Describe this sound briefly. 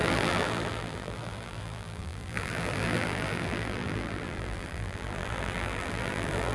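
Small waves breaking and washing up a sandy beach on a calm sea.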